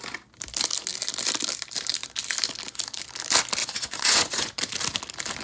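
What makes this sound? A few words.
card pack wrapper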